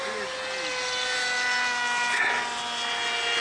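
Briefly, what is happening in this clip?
Radio-controlled model plane's motor and propeller flying overhead: a steady buzzing whine whose pitch shifts a little with the throttle, swelling and fading as the plane's distance changes.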